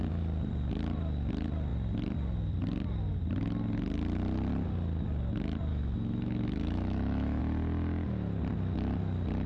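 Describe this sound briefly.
Garden tractor's small engine running under load as it is driven over a snowy trail, its pitch rising and falling again and again with the throttle, amid frequent rattles and knocks from the tractor's body over the bumps.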